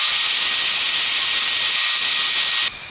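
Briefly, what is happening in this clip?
A string of workshop sounds in short cut-together pieces.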